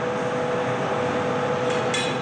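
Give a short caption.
Steady roar of a glassblowing studio's furnace and blowers with a constant hum, broken by a few short, sharp clinks of tools against the blowpipe or glass.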